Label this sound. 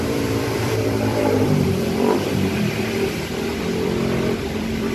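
scooter engine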